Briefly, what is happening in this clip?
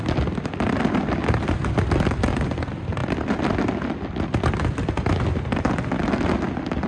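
Large aerial fireworks display.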